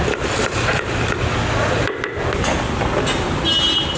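Knife chopping potatoes on a wooden board: sharp knocks at about three a second, then a few more spaced irregularly just after the middle.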